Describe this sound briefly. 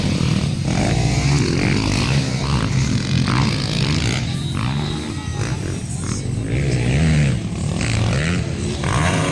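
Motocross dirt bikes racing on a dirt track, their engines revving up and backing off as they work through the turns and jumps.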